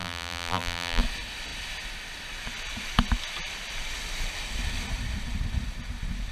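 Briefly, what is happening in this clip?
Rushing water of a sailing catamaran's wake churning past the hull at speed, with wind rumbling on the microphone and a few sharp knocks.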